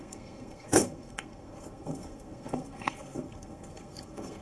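Handling noises on a table: a sharp clack about a second in, then a few lighter taps and rustles.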